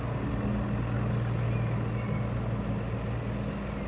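Deutz-Fahr tractor's diesel engine running steadily at low revs as the tractor pulls slowly forward.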